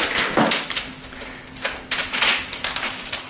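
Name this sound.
newspaper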